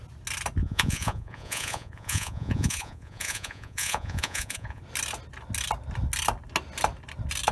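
Ratchet wrench clicking in quick irregular runs of strokes as it tightens the 15 mm oil drain plug back into the oil pan.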